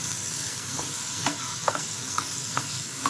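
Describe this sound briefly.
Chopped tomatoes and green chillies going into a hot aluminium frying pan.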